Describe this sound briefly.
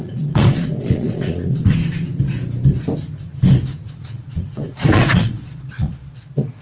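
Wooden rolling pin rolling out a sheet of dough on a countertop: a low rumble of rolling with several sharp knocks of the pin against the counter.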